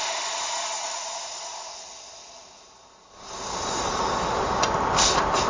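Compressed air hissing out of a small airbrush compressor's tank through its pressure-release valve, fading away over about three seconds. Then the compressor motor starts up as the tank pressure drops and runs steadily, with a fast, even ticking.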